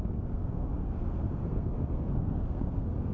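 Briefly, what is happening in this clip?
Steady low wind rumble buffeting the microphone, with a vehicle's drone underneath and no distinct events.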